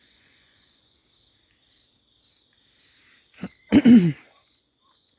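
Insects trilling faintly on one steady high note. About three and a half seconds in, a short loud vocal burst with a falling pitch, like a cough or sneeze, cuts in and stops within half a second.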